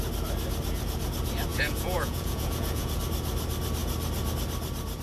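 Helicopter engine and main rotor running steadily on the ground, heard from inside the doorless cabin: a loud, even hum with a rapid, even beat from the rotor blades.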